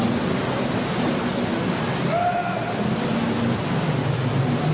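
Steady rush of water and wind on board a canal tour boat, with the low, even hum of the boat's engine underneath.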